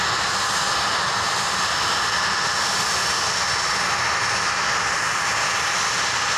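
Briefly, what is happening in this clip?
Blackburn Buccaneer's twin jet engines running steadily at low power, a constant rushing noise with a high whine over it.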